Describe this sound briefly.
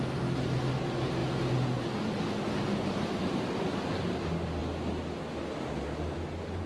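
Boat engine running under way, with water rushing and splashing along the hull and wind on the microphone.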